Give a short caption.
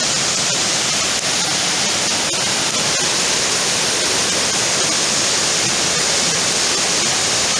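Waterfall pouring into a rocky stream: a loud, steady rush of white water.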